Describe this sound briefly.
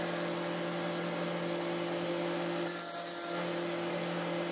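Tormach 1100MX CNC mill: a few clicks and knocks.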